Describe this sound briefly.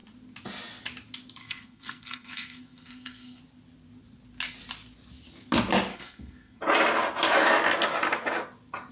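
Hands handling a small 3D-printed plastic thread adapter and an airsoft Glock pistol on a tabletop.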